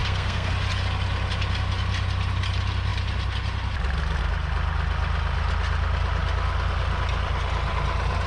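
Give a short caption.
Valmet 359D tractor's three-cylinder diesel engine running steadily under load while pulling a seed drill across a field.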